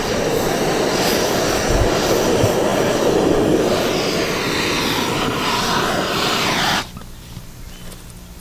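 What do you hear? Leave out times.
Handheld gas torch burning with a steady rushing hiss as its flame heats an exothermic-weld mold on a copper ground rod.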